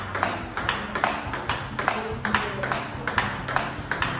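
Table-tennis rally: a plastic ball struck back and forth by rubber-faced bats, each bat hit and table bounce a sharp click, in an even rhythm of about four clicks a second.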